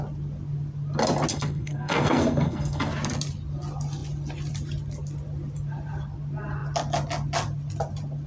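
Scattered light clicks and clatter of leather wayang kulit puppets and their rods being handled and pushed into the puppet stand, busiest in two spells about one and a half seconds in and near the end, over a steady low electrical hum.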